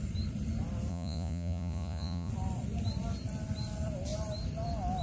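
Outdoor ambience: a steady low rumble, with a small bird repeating a short high chirp about twice a second and a faint wavering tone underneath.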